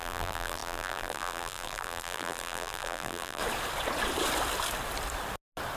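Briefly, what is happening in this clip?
Outdoor riverbank ambience: a steady rush of wind on the microphone and flowing river water.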